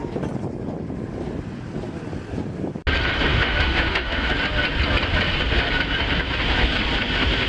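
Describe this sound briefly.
Antique steam shovels at work.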